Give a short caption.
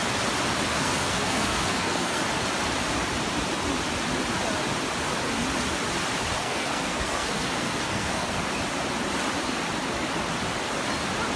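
Flood-swollen river rushing and churning in white water below a bridge, a steady unbroken rush of water.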